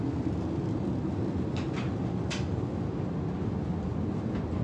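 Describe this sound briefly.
Loud, steady in-flight cabin drone of an Airbus A340-600, an even rush of engine and airflow noise.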